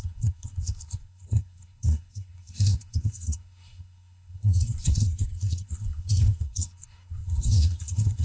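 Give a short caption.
Typing on a computer keyboard: runs of quick keystrokes with a couple of short pauses between them.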